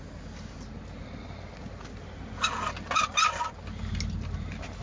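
Acceleration F1 race car's engine idling at standstill, a low steady rumble that grows louder about four seconds in, with a few short sharp sounds near the middle.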